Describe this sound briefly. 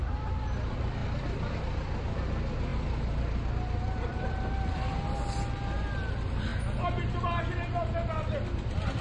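Busy street ambience.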